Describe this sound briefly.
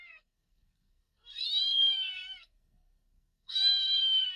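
Kittens meowing, several in turn.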